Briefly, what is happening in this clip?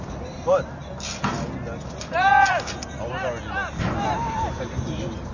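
Several short, loud shouted calls from people at a soccer game.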